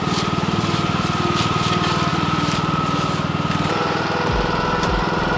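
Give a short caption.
John Deere riding lawn tractor's engine running steadily while towing a cart loaded with concrete blocks.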